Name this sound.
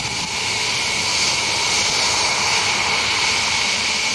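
jet engine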